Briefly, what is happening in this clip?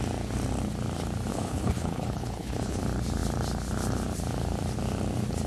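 Young kitten purring steadily close up: a continuous low rumble, a 'motorboat' purr.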